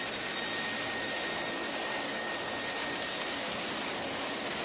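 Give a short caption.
Mi-17V-5 helicopter's twin turboshaft engines and main rotor running steadily on the ground.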